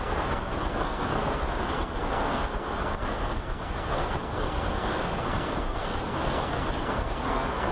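Heavy, steady wind buffeting on the microphone of a bicycle-mounted camera from the rush of air on a fast downhill descent.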